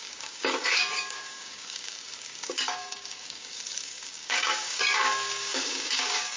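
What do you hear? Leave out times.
Chicken thighs sizzling in a hot skillet as they are lifted out, with a metal utensil clinking against the pan again and again, each clink ringing briefly.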